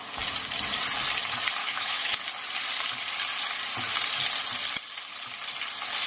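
Sliced onions sizzling in hot oil in a wok, stirred with a spatula, with an occasional light tap of the spatula on the pan.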